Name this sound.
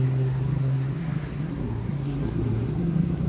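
road traffic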